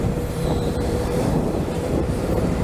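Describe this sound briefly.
Hydraulic pump of a 1:14 scale RC Volvo excavator running with a steady whine as the excavator digs, with a few short high chirps over it.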